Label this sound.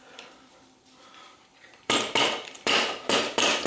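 mallet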